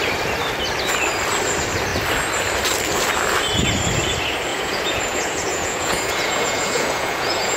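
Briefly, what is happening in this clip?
Steady rush of a river's running water, with small birds chirping now and then.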